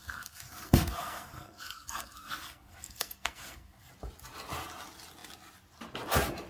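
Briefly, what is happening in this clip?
Cardboard shipping carton being torn open.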